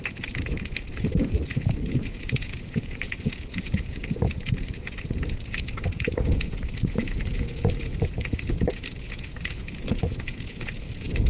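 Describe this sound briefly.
Underwater sound picked up through a GoPro's waterproof housing: a steady muffled hiss with many sharp, irregular clicks and knocks.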